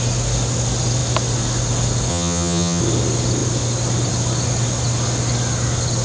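Steady high-pitched insect drone in summer woods, over a constant low hum, with a single sharp click a little under one and a half seconds in.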